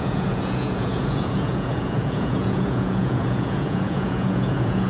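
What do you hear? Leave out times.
An R142 subway train pulls into an underground station and comes to a stop.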